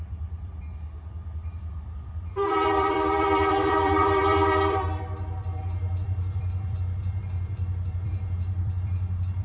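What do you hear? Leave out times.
Approaching freight train's locomotive air horn sounding four blasts, long, long, short, long (the grade-crossing signal), its several chime notes sounding together, over the steady low rumble of the diesel locomotive.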